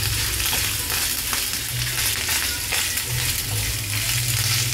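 Chopped chorizo sizzling and crackling in hot oil in a frying pan as it is stirred with a utensil, over a low steady hum.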